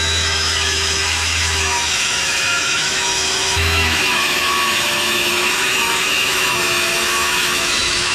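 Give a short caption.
A few light knocks.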